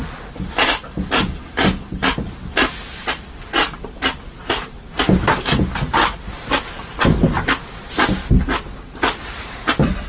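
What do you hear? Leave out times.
Someone eating with chopsticks from a rice bowl.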